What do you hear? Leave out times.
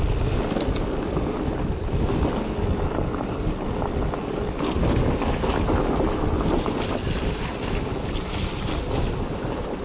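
Wind buffeting the microphone over the rumble and rattle of a loaded bikepacking bike rolling over rough, rocky trail, with scattered sharp knocks from the bike.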